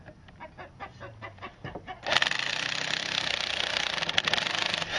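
Electric impact wrench hammering on the 24 mm nut that holds the yoke on a Ford Ranger driveshaft. It starts about two seconds in, rattles loudly for about three seconds and changes just before the end.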